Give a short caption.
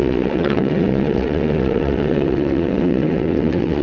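Takeuchi TL250 compact track loader's diesel engine running steadily at working speed, with its skid-steer brush cutter spinning and mowing dry brush. The engine pitch wavers slightly as the load changes.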